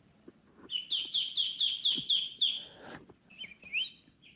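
Muscovy ducklings peeping: a run of about eight high, falling peeps, roughly four a second, starting about a second in, then a few softer, rising chirps near the end.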